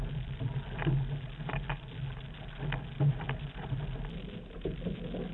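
Outrigger canoe under way: water rushing past the hull and ama, with the crew's paddles dipping and splashing in short, sharp strikes.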